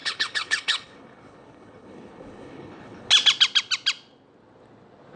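Baby ringneck parrot chick giving rapid, repeated begging calls while being hand-fed, about eight to ten notes a second, in two bursts: one at the start lasting just over a second, another a little under a second long about two and a half seconds later.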